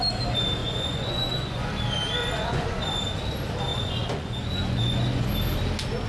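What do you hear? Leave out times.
Busy street ambience: motor traffic running with a steady low rumble, short horn toots, and background voices.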